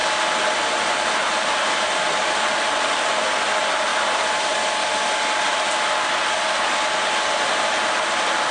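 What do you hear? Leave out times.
Hanta Systems AMP-02 PLC automatic carpet washing machine running, its rotating scrub brushes and water spray jets working over a rug on the conveyor. It makes a steady mechanical whirring rush with a faint steady whine.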